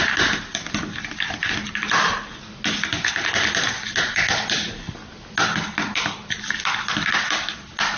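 A metal teaspoon stirring slime in a small plastic tub, clicking and tapping rapidly against the tub's sides in bursts of a second or two with short pauses between them. The borax and shaving-cream mixture is just beginning to come together into slime.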